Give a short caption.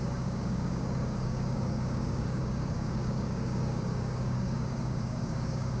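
Cessna 172's piston engine and propeller droning steadily in the cabin.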